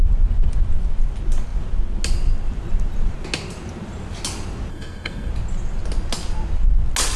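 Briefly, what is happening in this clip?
A wire T-post clip being bent and wrapped around a steel T-post and wire panel with fencing pliers: irregular metal clicks and scrapes.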